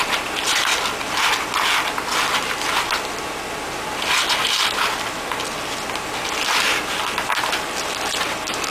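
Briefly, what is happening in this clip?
Hands mixing and squeezing fishing-bait worms with gravel and gum arabic glue in a plastic bait box: irregular crunching and rustling of the gritty mix.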